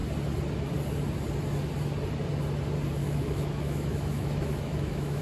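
A steady machine hum: a constant low drone with an even hiss over it, unchanging throughout.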